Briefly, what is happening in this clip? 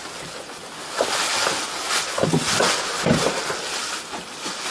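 Scattered soft knocks and rustling of clothing as a person shifts and bumps around in a cramped space.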